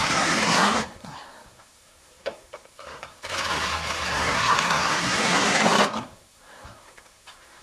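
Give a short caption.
Steel square-notch trowel scraping as it combs thin-set mortar across a backer-board ceiling, in three strokes.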